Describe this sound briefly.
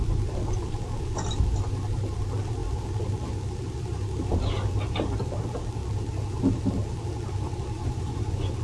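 Towboat's engine idling with a steady low hum, with a few scattered knocks and clicks as the tow line is handled on deck.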